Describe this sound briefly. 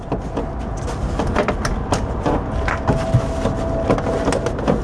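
Scattered plastic clicks and knocks from handling a television's plastic back housing while fitting a small push-reset circuit breaker into it, over a steady background noise.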